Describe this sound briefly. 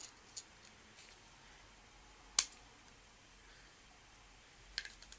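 Scattered sharp clicks and snaps of a small hand tool prying at the plastic and metal parts of a photocell light sensor being taken apart.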